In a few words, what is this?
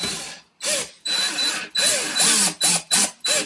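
cordless drill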